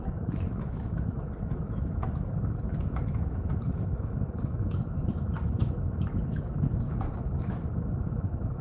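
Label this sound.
dog chewing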